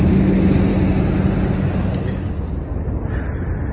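A motor's low, steady hum with a deep rumble under it, fading away over the first couple of seconds as the vehicle passes and moves off.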